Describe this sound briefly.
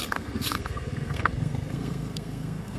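Handling noise: a sealed plastic drink cup clicking and tapping in the hand, with a short rustle of clothing, over a low steady rumble.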